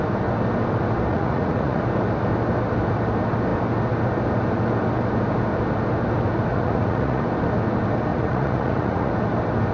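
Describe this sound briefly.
Steady drone of a Robin CDI light aircraft's diesel engine and propeller in cruise flight, heard loud inside the cockpit, with a strong low hum that holds level throughout.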